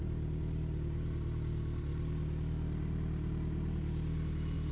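Kawasaki Ninja sport motorcycle's engine running at a steady, even speed while riding, heard from on the bike.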